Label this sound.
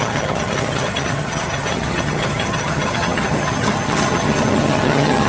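roller coaster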